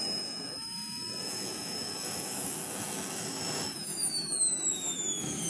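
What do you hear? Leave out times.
Radio-controlled model aircraft engines.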